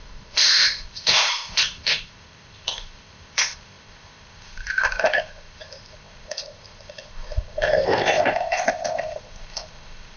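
Aluminium beer can cracked open with a loud sharp pop and hiss about half a second in, followed by a second crack and a few clicks of the tab. Beer is then poured from the can into a glass, splashing and foaming, in two spells, the second louder.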